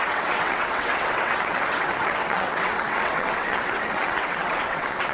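Studio audience applauding: many hands clapping in a dense, steady wash, thinning into separate claps near the end.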